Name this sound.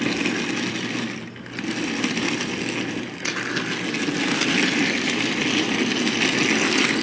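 toy truck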